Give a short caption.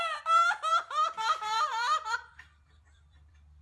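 People laughing hard in three long bouts of rapid, high-pitched laughter, with short quiet pauses between them.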